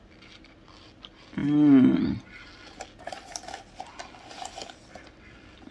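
A person chewing a mouthful of cornstarch, with small crunchy clicks and soft mouth sounds. About one and a half seconds in comes one short hummed "mmm" that falls in pitch.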